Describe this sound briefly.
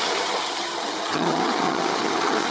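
Steady rush of running water from the polar bear enclosure's pool.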